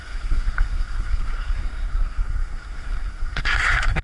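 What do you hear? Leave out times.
River water rushing and splashing around a whitewater kayak as it paddles down a shallow, choppy run, heard from a camera on the boat.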